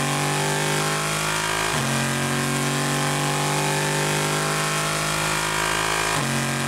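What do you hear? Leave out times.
Chevrolet Corvette C7.R's 5.5-litre V8 heard onboard at full throttle, pulling up through the gears: the engine note rises steadily in each gear.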